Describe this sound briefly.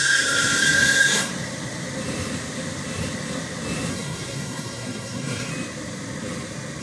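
Homemade turbojet built from a car turbocharger starting up.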